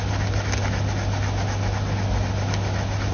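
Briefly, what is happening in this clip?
Toothbrush scrubbing teeth in quick, even strokes, faint over a steady low electrical hum.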